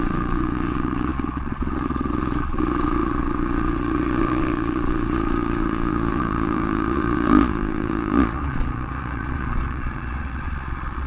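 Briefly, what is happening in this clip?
Honda CRF450R's single-cylinder four-stroke engine running under load, heard from onboard the bike, its pitch rising and falling with the throttle.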